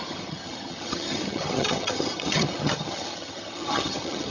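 A few short sharp knocks and clicks, four of them close together about two seconds in, over a faint steady hiss: wooden boards knocking as they are handled and moved.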